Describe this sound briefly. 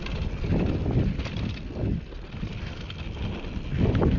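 2014 Giant Glory downhill mountain bike running fast down a dirt trail: tyres rumbling and crunching over the ground, with frequent knocks and clatter from the bike over bumps.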